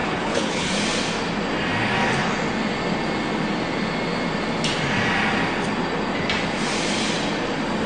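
Steady background rumble and hiss, with three soft swishes and a few faint clicks from hands working a small screwdriver against the coil posts of a rebuildable atomizer deck.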